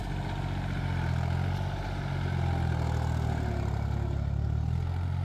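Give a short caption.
Small diesel tractor engine running under load as it cuts furrows in a fast gear. The engine note dips and picks up again several times.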